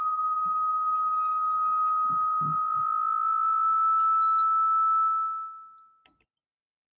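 Audio feedback squeal: one loud, steady high tone that rises slightly in pitch and fades out about five and a half seconds in, as the live call's microphone picks up the played-back video.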